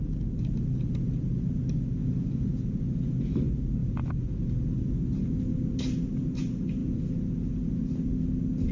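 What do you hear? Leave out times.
Steady low machine hum with a few short knocks and clatters.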